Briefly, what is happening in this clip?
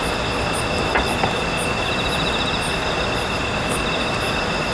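Summer-night chorus of crickets and other insects: several steady high trills.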